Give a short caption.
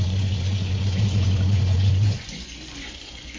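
Avon manual washing machine running with a steady motor hum and water churning inside the drum.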